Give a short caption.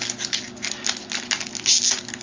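Foil trading-card pack wrapper being torn open and crinkled by hand: irregular crackling rustles.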